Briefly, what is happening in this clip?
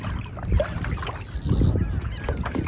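Birds calling in short wavering cries over low wind noise on the microphone, with scattered small knocks.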